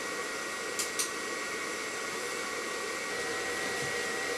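Steady whirring hum from the X-Carve CNC machine setup just after its start button is pressed, with two quick clicks about a second in.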